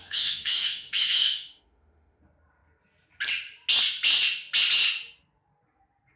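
Black francolin (kala teetar) calling: two bouts of four loud, harsh notes each, the second bout starting about three seconds in.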